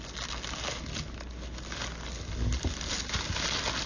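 Clear plastic wrap crinkling as it is peeled and pulled off a metal plaque, with irregular crackles that grow louder near the end.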